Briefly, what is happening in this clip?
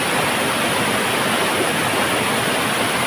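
Steady rush of a fast-flowing, muddy river pouring over a rocky waterfall.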